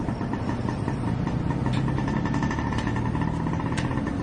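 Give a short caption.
Motor traffic running steadily, motorcycles and cars passing and changing pitch as they go by, with a few sharp clicks now and then.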